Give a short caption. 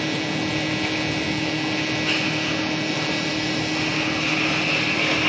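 TIG welding arc on a steel pipe root pass, running continuously: a steady hiss with an even hum underneath.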